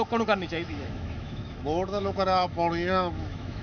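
Men talking, with pauses, over a steady low rumble of a bus engine inside the bus.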